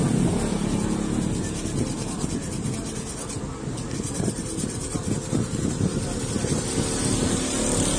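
Carbon brush for an electric drill being rubbed by hand against the face of an abrasive cut-off disc, irregular scraping strokes, to thin down a replacement brush that is still too big to slide into its holder.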